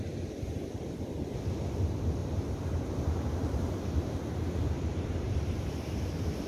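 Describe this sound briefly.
Surf breaking steadily on an ocean beach.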